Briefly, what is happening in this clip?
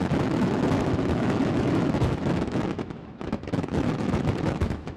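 Aerial fireworks display.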